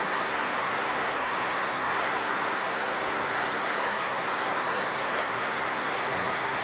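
A steady, even rushing noise that holds at one level, with no distinct tones or knocks.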